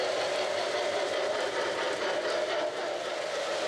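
Lionel O-gauge three-rail model train running, its metal wheels rolling steadily along the track with a continuous, even running noise.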